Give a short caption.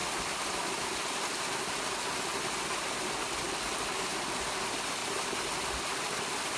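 Small waterfall pouring over rock into a pool, a steady, even splashing and rushing of water.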